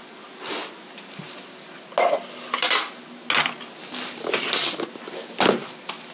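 Stainless steel pan and wooden spatula knocking and clinking as the pan is handled and set down on a table: about six separate knocks spread over several seconds.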